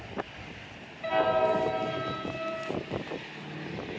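Locomotive air horn sounding one blast of about a second and a half, a chord of several tones, from the train approaching along the track.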